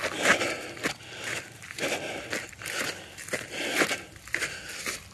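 Footsteps crunching through dry grass stubble at a walking pace, a string of short crunches.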